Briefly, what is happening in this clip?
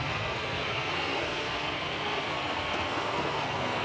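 Boeing 777-300ER's GE90 turbofan engines running steadily: a loud even rush of jet noise with a high whine over it.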